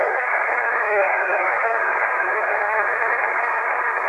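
Yaesu FT-450D HF transceiver's speaker playing steady band hiss on the 20-metre band, the narrow, thin-sounding static of a receiver tuned to single sideband, with a brief faint whistle right at the start.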